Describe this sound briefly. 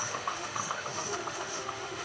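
Small crawler bulldozer's diesel engine running steadily as the dozer pushes rocky soil.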